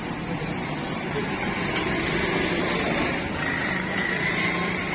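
Steady background noise of a busy street-side barbecue stall: a continuous hum and hiss from traffic and machinery, with a faint high tone near the middle.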